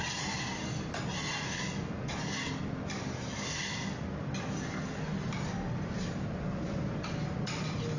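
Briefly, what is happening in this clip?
A spoon scraping and scooping fried rice against a glazed ceramic bowl, in several short rasping strokes, over a steady low hum.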